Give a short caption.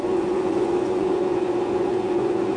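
A steady machine hum holding one constant tone.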